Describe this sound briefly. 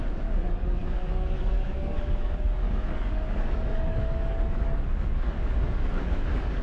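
Tesla Model 3's electric drive motor whining and rising in pitch under full-throttle acceleration on track, heard inside the cabin over heavy tyre, road and wind noise.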